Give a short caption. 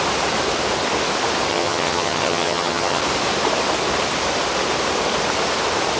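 Water rushing over rock ledges in a woodland creek's waterfalls: a loud, steady rush.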